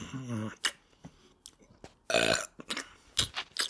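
A man burps once, short and loud, about two seconds in. Near the start there is a brief voiced hum with his mouth full, and a few light clicks of knife and fork on a plate come near the end.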